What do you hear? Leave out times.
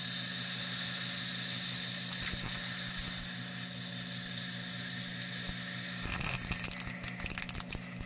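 Pulse motor spinning a quarter-inch neodymium magnet at high speed inside a 12-point Star-Challis coil.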